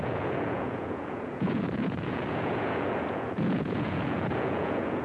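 Artillery gunfire on an old newsreel soundtrack: a continuous dense din of firing, with two heavier reports about a second and a half and nearly three and a half seconds in.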